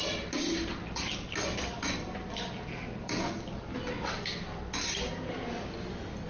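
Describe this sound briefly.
Metal fork clinking and scraping on a stainless steel plate as noodles are picked up, in short irregular strokes.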